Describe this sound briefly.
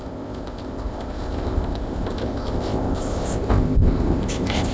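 A pen scratching on paper as an equation is written out in short strokes.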